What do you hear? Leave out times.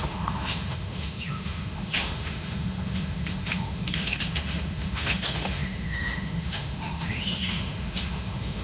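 Dry leaves crackling and rustling in short, irregular bursts as a baby monkey scrambles over them, with a few faint short chirps over a steady low hum.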